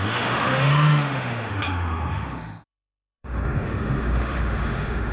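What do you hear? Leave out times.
Lada Niva's engine revving as it drives through snow.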